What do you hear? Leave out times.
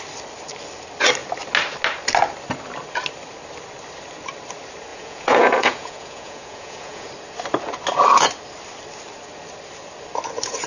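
A glass mason jar and its metal lid and screw band being handled: several short clusters of clinks and knocks as the jar is set down, the lid is placed and the band is screwed on.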